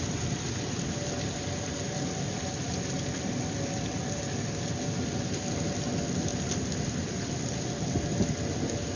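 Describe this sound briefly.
Thunderstorm with heavy rain and strong wind, a steady rushing noise with a few brief louder hits.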